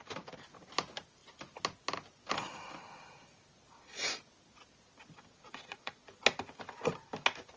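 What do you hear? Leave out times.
Hard plastic parts being handled and fitted together: scattered irregular clicks, taps and small knocks as a fog light bracket and lamp housing are pushed into a plastic bumper cover.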